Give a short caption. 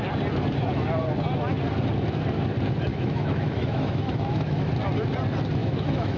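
Drag-racing engine running steadily.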